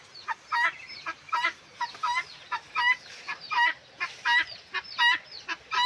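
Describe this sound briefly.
Guinea fowl calling.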